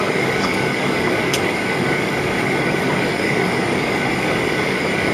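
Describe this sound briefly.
Steady cabin noise of a Boeing 737-800 in flight, heard from a seat over the wing: the CFM56 turbofan's drone and rushing airflow.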